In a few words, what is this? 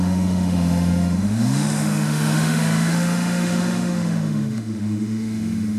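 car engine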